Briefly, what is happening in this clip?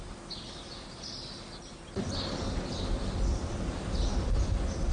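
Small birds chirping.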